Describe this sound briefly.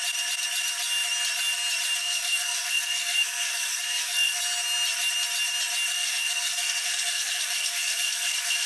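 Hydraulic forging press running, a faint steady machine whine, while its flat dies draw out a hot steel billet.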